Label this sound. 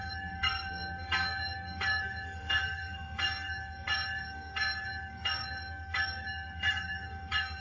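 train bell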